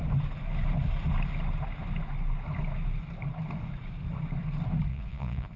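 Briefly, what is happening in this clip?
Water washing and splashing along the hull of a Hobie Adventure sailing kayak moving under sail through choppy water, mixed with wind buffeting the microphone. The noise surges and eases unevenly.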